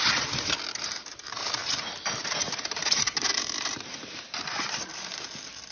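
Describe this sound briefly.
Hands rummaging through live lobsters packed in a plastic-lined styrofoam box: irregular rustling, scraping and clattering of shells, cardboard dividers and plastic.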